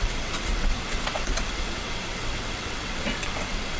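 A handful of scattered, light clicks from a computer keyboard and mouse being worked at the desk.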